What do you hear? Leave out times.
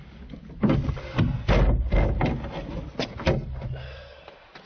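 A canoe being lowered off the shoulders and set down: a run of hollow thunks and knocks as the hull and wooden yoke bump the ground.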